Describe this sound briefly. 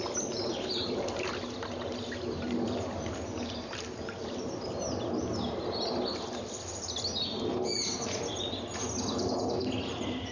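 Asian short-clawed otters chirping and squeaking, many short high-pitched calls in quick succession, over a low steady murmur.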